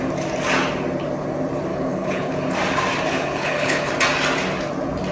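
Hands rolling and sliding a twisted rope of floured baklava dough across a glass tabletop: a few soft rubbing swishes of palms and dough on glass, over a steady machine hum.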